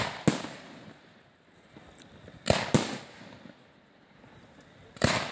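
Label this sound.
fireworks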